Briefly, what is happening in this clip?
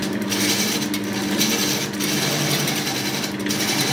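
A wood lathe turning a bark-covered silverberry log while a gouge cuts into it, a loud steady scraping over the lathe's hum.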